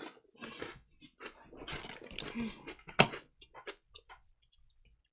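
A thin plastic water bottle being handled and its screw cap twisted off: a string of plastic crackles and clicks, the sharpest about three seconds in.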